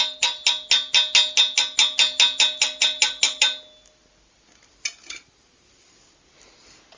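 A metal object struck rapidly and repeatedly, about four to five ringing clangs a second for some four seconds, each with the same ringing pitches. Two weaker clangs follow about a second later.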